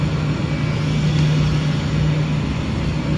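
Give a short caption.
A steady mechanical drone: a low, even hum under a constant hiss.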